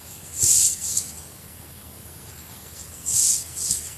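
A Crayola marker's felt tip drawn across paper in two short strokes, one about a second in and one near the end, as it traces a circle.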